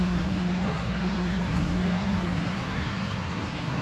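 Grow-room fan running: a steady, even hiss of moving air with a low steady hum beneath it.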